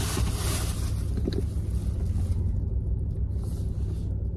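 Car engine idling as a steady low hum heard inside the cabin, with light rustling of a paper notebook being handled, mostly in the first half.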